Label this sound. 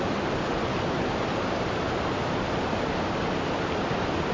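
waterfall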